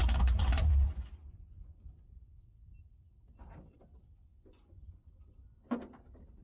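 Squarebody Chevy pickup's engine running loudly, then stopping about half a second in. After that, a few faint clicks and knocks, with a sharper knock about five and a half seconds in.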